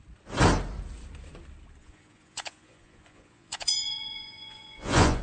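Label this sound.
thud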